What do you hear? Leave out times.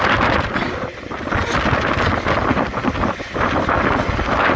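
Loaded log wagons of a freight train rolling past, wheels running on the rails, with gusts of wind buffeting the microphone.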